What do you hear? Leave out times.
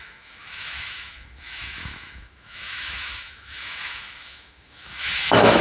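A small ceramic tile handled in the hand.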